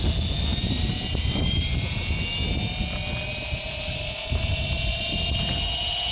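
GAUI Hurricane 550 electric RC helicopter spooling up, its motor and rotor whine rising steadily in pitch. Wind rumbles on the microphone.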